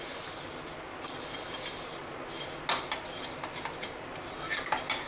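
Wooden spatula scraping and knocking against a stainless steel pot as dry vermicelli is stirred and roasted in oil, in irregular strokes over a faint steady hiss.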